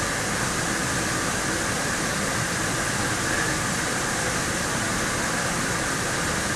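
Steady, even hiss of background noise, unchanging throughout.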